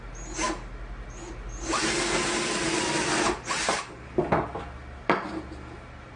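Cordless drill boring a hole in a small wooden block. There are a couple of brief trigger blips, then a steady run of nearly two seconds as the bit cuts through the wood, and a short last burst. A few sharp knocks follow.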